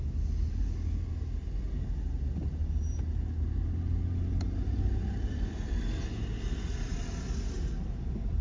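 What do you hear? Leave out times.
Road noise inside a moving car on a wet road: a steady low rumble of engine and tyres.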